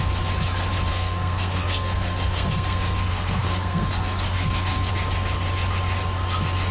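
Fine nail file (emery board) rubbed in quick, short strokes against a graphite pencil's lead, sanding it to a tapered point. The scratching stops briefly three times as the pencil is turned.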